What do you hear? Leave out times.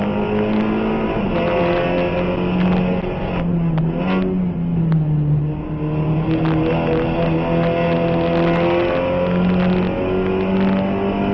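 Seat Leon Supercopa race car's turbocharged four-cylinder engine at racing speed, heard from inside the cockpit. Its note climbs with the revs and dips at each gear change.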